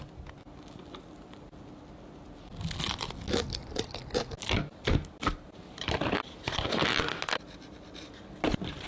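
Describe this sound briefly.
Plastic cling film crinkling and tearing as food is wrapped, in irregular bursts. Later comes a longer run of sharp plastic clicks and crackles.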